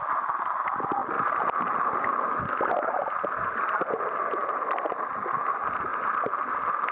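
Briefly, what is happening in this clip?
Underwater water noise picked up by a waterproof Sony DSC-TX5 compact camera held below the surface.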